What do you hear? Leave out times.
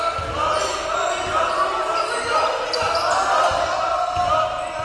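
Basketball bouncing on a hardwood gym floor in repeated low thuds, with the voices of a crowd in a large hall.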